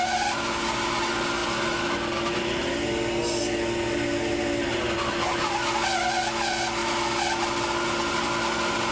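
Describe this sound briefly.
Fishing boat's engine and deck machinery running with a steady two-pitch hum, over wind and sea wash on deck. A couple of sharp knocks come late on.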